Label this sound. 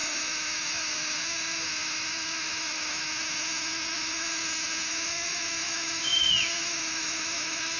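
Tesla coil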